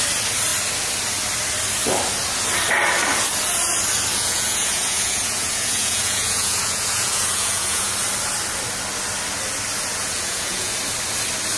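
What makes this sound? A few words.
spray gun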